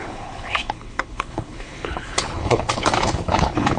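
Irregular light clicks and knocks of a handheld video camera being handled while it zooms in, growing busier in the second half.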